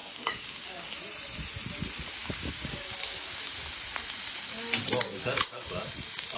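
Strips of beef sizzling on a hot Korean barbecue grill pan, a steady hiss, with a few voices talking quietly near the end.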